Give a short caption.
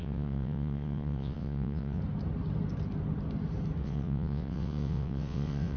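Baby monkeys eating dragon fruit: faint scattered clicks of chewing and handling the soft fruit, over a steady low hum.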